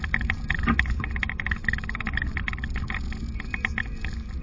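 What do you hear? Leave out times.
Inside the cab of a 4x4 driving slowly on a rough dirt trail: a steady low engine and tyre rumble, with frequent light rattles and clicks as the vehicle jolts over the bumps.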